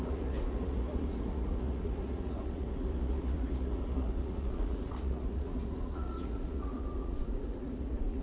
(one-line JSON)
{"title": "City of Brussels, Belgium - Metro between De'Brouckere and Gare Centrale", "date": "2013-06-19 14:15:00", "description": "The Metro recorded with EDIROL R-09.", "latitude": "50.85", "longitude": "4.36", "altitude": "34", "timezone": "Europe/Brussels"}